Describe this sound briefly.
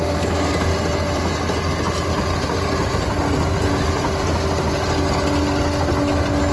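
Liebherr 746 crawler dozer working, its diesel engine running steadily under load with a steady hum.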